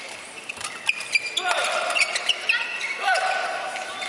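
Men's doubles badminton rally: from about a second in, rackets hit the shuttlecock in sharp clicks and shoes squeak on the court mat, with voices in the hall.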